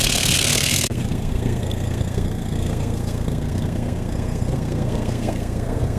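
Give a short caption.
Small boat outboard motor running steadily at low speed, a constant low hum.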